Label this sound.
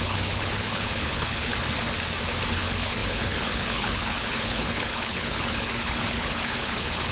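background noise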